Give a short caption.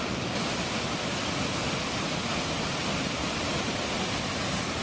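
Small waterfall cascading down a rock face into a pool: a loud, steady rush of water.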